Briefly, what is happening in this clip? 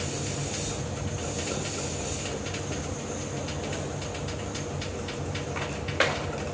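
A steady low mechanical hum, with a few faint knocks and rustles now and then.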